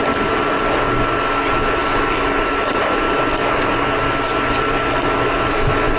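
A handful of faint computer mouse clicks, each a quick double tick, spaced about a second apart, over a thin steady high tone in the background.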